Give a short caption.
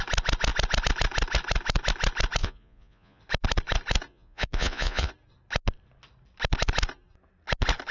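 Airsoft rifle firing on full auto.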